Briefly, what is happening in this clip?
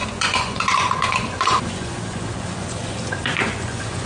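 A wooden spoon scraping and tapping in a nonstick frying pan as cubes of butter melt.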